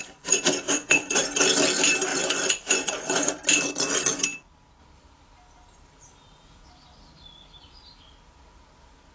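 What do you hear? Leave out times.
Metal tools and small metal parts clinking and rattling against each other on a workbench: a few separate clinks.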